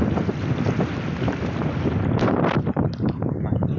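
Wind buffeting a phone's microphone, with crackling rustles as the phone is handled and turned, the loudest about two and a half seconds in.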